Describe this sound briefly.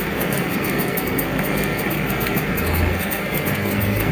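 Barber scissors cutting short hair over a comb, with the comb working through the hair, against a steady low background hum.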